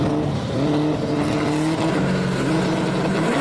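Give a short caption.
Drag cars launching and accelerating hard down the strip, their engine pitch climbing with each run, in several short clips cut together.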